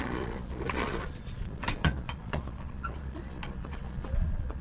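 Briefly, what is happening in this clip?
Footsteps on concrete and irregular knocks and rustles of a body-worn camera and work clothing, over a steady low rumble.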